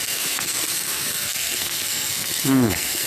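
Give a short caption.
Steak sizzling steadily on a hot cast iron skillet.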